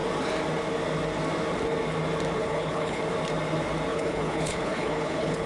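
Steady room hum from a fan or ventilation unit, carrying two held low tones. A few faint, short ticks from the cannula dressing being handled and pressed down sit over it.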